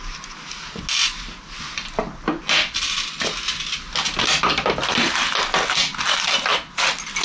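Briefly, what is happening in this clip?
Metal bolts and washers clinking as they are handled and set down among other hardware: a scatter of sharp metallic clicks.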